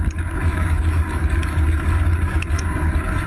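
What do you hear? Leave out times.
Steady, loud low rumble of a road bicycle rolling over asphalt, with wind on the microphone, picked up through a camera clamped to the bike's seat post. Frequent small ticks and clicks run through it.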